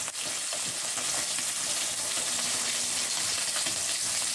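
Dried fish frying in hot oil in a pan: a steady sizzle with fine crackling.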